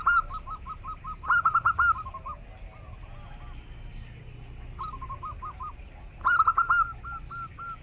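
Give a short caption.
Local-type zebra dove (perkutut) singing.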